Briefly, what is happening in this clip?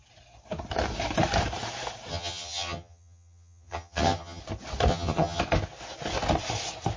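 Cardboard toy packaging handled by gloved hands as the box is opened.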